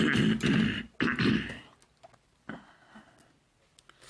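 A man clearing his throat in two harsh rasps over the first two seconds, followed by a few faint clicks.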